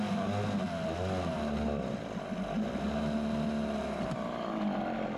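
Johnson 4 hp twin-cylinder two-stroke outboard running on a shot of carb cleaner sprayed into the intake, started cold without choke, its revs rising and falling several times as the throttle is worked. Running on the cleaner shows the ignition system works, and the mechanic takes the no-start to be, as it could just be, a dirty carburettor.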